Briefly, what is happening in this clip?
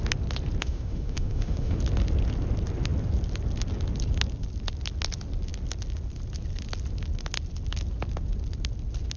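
Wood fire of freshly lit split kindling catching and burning.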